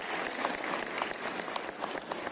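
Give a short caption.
An audience applauding, many hands clapping at once.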